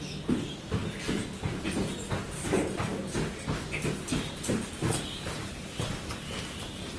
Louis HaTshii St, Acre, Israel - Neigborhood waking up, Acre
Neigborhood waking up, Acre